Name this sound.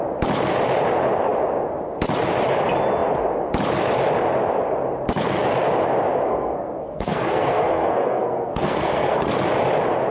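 gunshot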